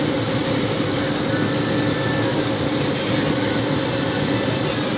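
Steady running noise of a moving vehicle, an even rush with a faint steady hum in it.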